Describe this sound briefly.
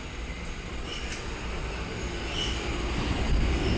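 Tokyo Metro Ginza Line 1000-series train arriving at an underground platform and braking to a stop.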